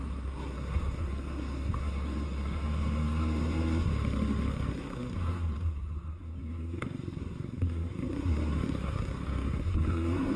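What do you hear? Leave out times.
ATV engine revving up and down with the throttle while riding a rough dirt trail, with sharp knocks and rattles as the machine goes over bumps.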